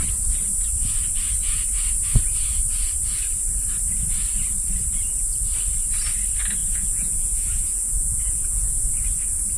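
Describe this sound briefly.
Steady, high-pitched insect chorus droning without a break, with scattered short clicks and ticks throughout.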